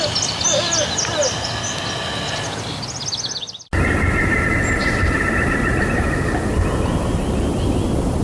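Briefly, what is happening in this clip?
Outdoor birdsong: several songbirds trilling and chirping, with a run of short, low, evenly spaced calls underneath.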